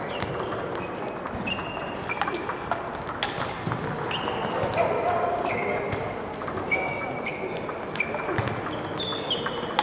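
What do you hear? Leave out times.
Table tennis play in a hall: the ball ticking off bats and table, with many short, high squeaks that step down in pitch, over background voices.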